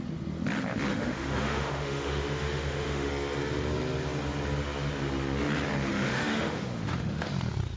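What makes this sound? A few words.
motorcycle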